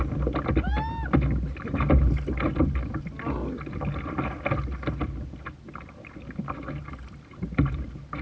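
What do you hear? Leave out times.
Waves slapping against a plastic kayak's hull under a low rumble, with scattered irregular knocks and clicks while a rod and reel fight a hooked striped bass.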